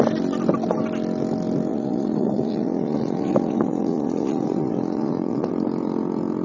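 A motor running steadily, heard as an even drone that eases slightly near the end, with scattered sharp crackles on top.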